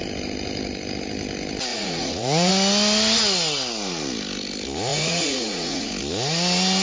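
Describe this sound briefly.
Stihl MS 500i fuel-injected two-stroke chainsaw at full throttle, its pitch sagging as it cuts into a log.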